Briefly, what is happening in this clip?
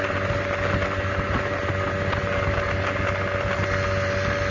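Small speedboat's outboard motor running steadily at cruising speed, a constant engine drone over the rush of water and wind on the microphone.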